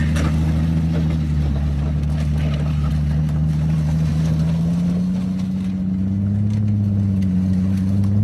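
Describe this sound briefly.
Toyota Supra's straight-six engine running at low revs.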